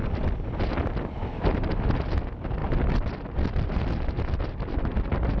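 Wind buffeting the microphone at the open window of a moving passenger train, over the steady rumble of the carriage running on the rails.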